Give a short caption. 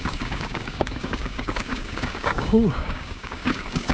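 Mountain bike riding over rocky singletrack: a steady rumble of tyres on dirt and stone, with frequent sharp rattles and knocks from the bike over rocks.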